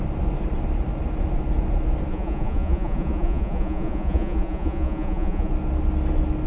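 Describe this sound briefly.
Engine of a 2006 ADL Dart SLF single-deck bus running, a loud steady drone heard from inside the passenger saloon.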